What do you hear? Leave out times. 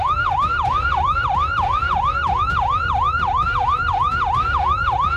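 Ambulance siren.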